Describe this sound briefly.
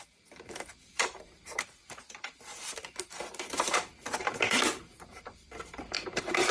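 Handling noise around a CPAP machine: irregular clicks, clatters and rustling in several short bursts.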